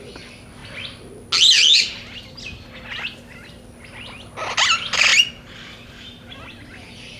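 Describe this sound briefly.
Birds calling.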